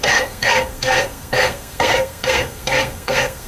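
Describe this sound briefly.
Hand file rasping along the edge of a wrought iron dagger blade clamped in a vise, shaping the tip.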